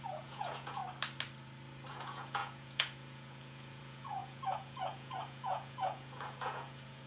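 White domestic turkey calling: a few short falling calls early, then a quick run of about seven in a row from about four seconds in. Sharp crackles from the open wood fire and a steady low hum sit underneath.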